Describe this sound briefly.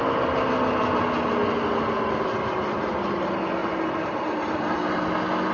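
Sur-Ron X electric dirt bike's motor whining as it rides, the whine rising and falling in pitch several times with speed, over steady wind and road noise.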